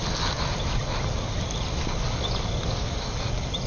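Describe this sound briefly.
Outdoor ambience: a steady low rumble of wind on the microphone under a continuous high-pitched insect drone, with scattered light ticks and rustles of grass.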